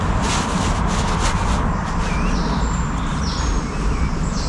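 Woodland birds chirping in short high whistles over a steady background hiss, with a few brief rustles in the first second and a half.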